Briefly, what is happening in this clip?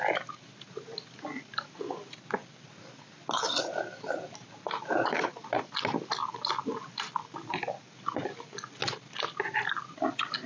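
People eating instant noodles: chewing and slurping, with short irregular clicks of spoons and forks against plastic bowls.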